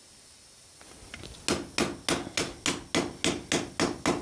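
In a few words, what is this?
hammer on anvil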